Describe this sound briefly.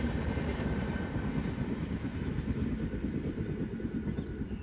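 Passenger express hauled by a WAP-7 electric locomotive running past at speed.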